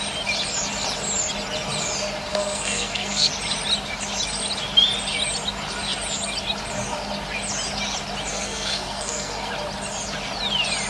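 Many birds chirping and whistling in quick, overlapping short calls, over a faint steady hum, with a single sharp click near the end.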